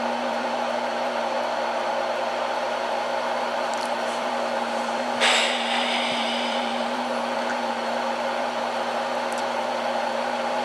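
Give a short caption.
Microwave oven running with a steady hum while it heats egg rolls on its popcorn setting.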